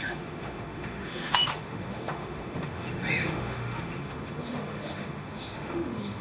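Metal thurible and incense spoon clinking as incense is spooned onto the charcoal, with one sharp clink about one and a half seconds in. Birds chirp over a low steady hum.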